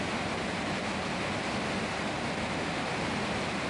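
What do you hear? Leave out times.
Steady rain falling on leafy trees: an even, unbroken hiss.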